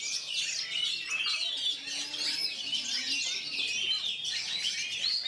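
Oriental magpie-robins (kacer) singing without a break: rapid, varied high whistles and chirps, several birds' phrases overlapping at once.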